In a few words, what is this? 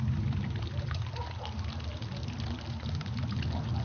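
running water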